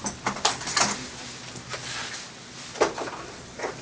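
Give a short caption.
Scattered clicks and knocks of grooming tools being handled and taken from a wall pegboard, over a steady low hum.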